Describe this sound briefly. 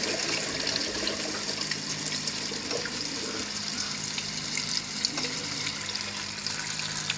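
Water trickling from an aquaponics pipe.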